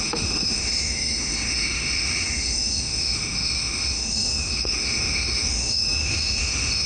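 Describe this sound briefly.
Night insects chirring in a steady high pulsing trill.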